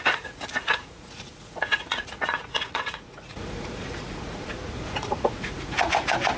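Scattered light clicks and taps of a wooden spatula on a metal wire cooling rack holding fried pancakes. From about three and a half seconds in there is a faint steady hiss, and near the end comes a fast, even run of knife strikes on a wooden cutting board, about seven a second, chopping chives.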